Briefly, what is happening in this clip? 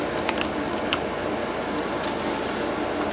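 Hand tools clicking and scraping against the plastic casing of a laptop's screen lid during disassembly: scattered light clicks and a few short scrapes, over a steady low background hum.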